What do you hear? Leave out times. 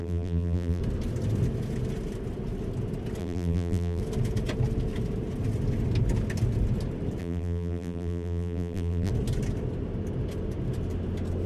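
Car interior noise while driving: engine and tyre rumble on the road.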